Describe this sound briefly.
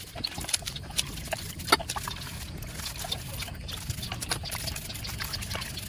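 A bristle brush scrubbing greasy engine parts over a bucket of cleaning fluid: liquid sloshing and dripping, with many small scratches and clicks.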